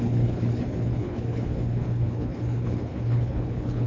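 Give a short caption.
Fujikyu Railway electric commuter train standing at the platform with its doors open, its on-board equipment humming steadily with a few low steady tones and fan-like noise.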